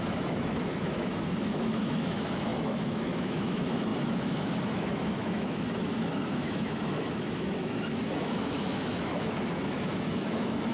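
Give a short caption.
Freight train of low-sided open wagons passing close by at speed, its wheels running on the rails in a loud, steady roll.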